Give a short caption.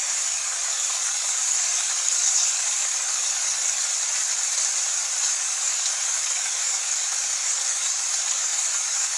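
Steady rain sound, an even hiss, with a few faint short ticks over it now and then.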